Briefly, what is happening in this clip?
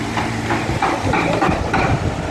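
A steady low machine hum.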